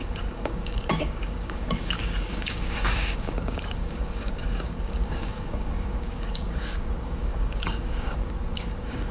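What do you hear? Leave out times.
Chewing noodles, with chopsticks clicking and scraping against a ceramic plate in scattered short taps, over a faint steady hum.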